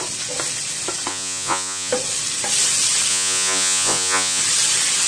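Chopped onion sizzling as it drops into hot oil in a ceramic-coated pan, with a spatula scraping it off a plate and stirring it, tapping and clicking against plate and pan. The sizzle grows louder about two and a half seconds in.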